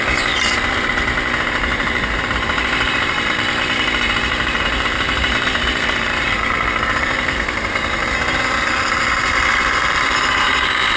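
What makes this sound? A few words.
truck engine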